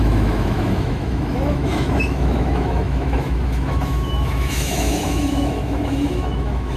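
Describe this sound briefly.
Heavy MAN tractor unit pulling a loaded low-loader on a steep hairpin.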